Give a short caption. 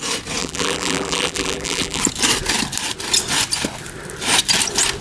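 Hand saw cutting firewood, a rapid run of repeated back-and-forth strokes through the wood.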